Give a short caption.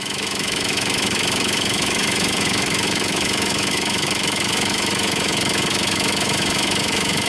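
Film projector running.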